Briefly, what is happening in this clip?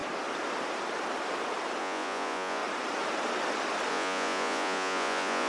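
Clark Fork River water rushing steadily, a field recording that fades in gradually and grows louder.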